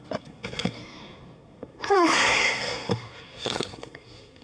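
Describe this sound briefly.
Scattered light clicks and taps from small plastic toys and the recording phone being handled.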